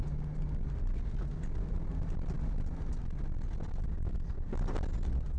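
Rally car driving along a rough dirt track, heard from inside: a loud, steady engine drone with road noise and small knocks from the bumps, and a brief louder noise about four and a half seconds in.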